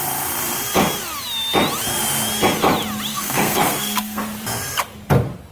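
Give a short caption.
Cordless drill boring holes into pine framing.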